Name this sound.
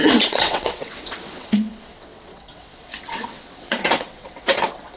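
objects clinking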